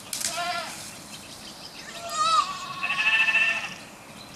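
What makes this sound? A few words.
goat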